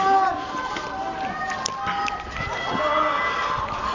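Several men's voices calling out long, drawn-out cries of 'Allahu Akbar', overlapping at different pitches.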